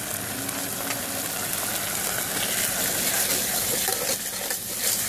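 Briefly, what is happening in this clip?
Risotto sizzling in a saucepan while a spoon stirs it, with small scrapes and clicks of the spoon against the pot, as it is finished with pesto just before serving.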